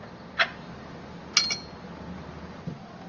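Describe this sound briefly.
Light metal clicks and clinks as a cabinet scraper plane is put back together, its steel blade seated in the body and a brass thumbscrew set in place. About five separate clicks.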